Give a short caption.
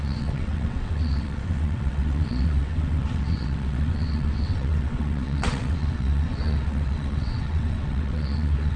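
A steady low mechanical rumble.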